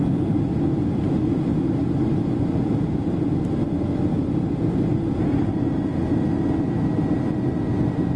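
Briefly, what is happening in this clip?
Steady engine and airflow noise heard inside a passenger plane's cabin in flight, low and even, with faint steady whining tones above it.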